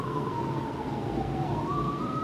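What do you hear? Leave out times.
A wailing siren.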